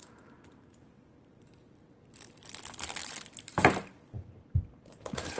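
Clear plastic packaging bag around a power adapter crinkling as it is handled, starting about two seconds in, with a sharp knock and a short low thump partway through.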